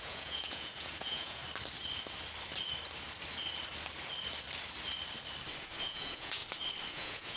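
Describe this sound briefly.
Night insect chorus in forest.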